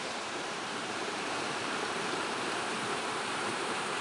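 Shallow mountain stream rushing over rocks and down a small cascade: a steady, even rush of water.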